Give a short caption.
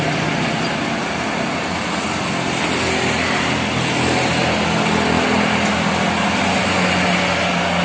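Road traffic on a steep climb: diesel trucks and motorcycles passing close, the trucks' engines labouring as they crawl uphill.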